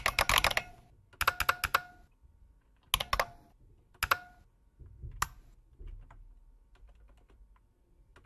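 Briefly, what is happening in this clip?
Bucklespring keyboard emulator playing sampled IBM Model M buckling-spring keystrokes as keys are pressed. A few scattered clacks come first.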